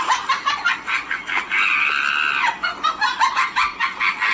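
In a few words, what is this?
chicken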